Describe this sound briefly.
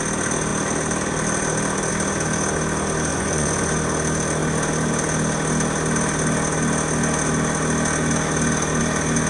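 Taig CNC milling machine running, its spindle driving an end mill that squares a 1018 steel bar: a steady mechanical whine with several held tones.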